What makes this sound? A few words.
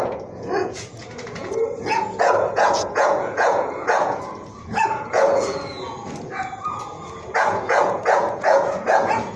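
dog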